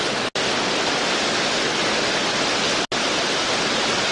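Steady rush of whitewater rapids on a mountain river, a loud even roar of churning water. The sound cuts out for an instant about half a second in and again about three seconds in.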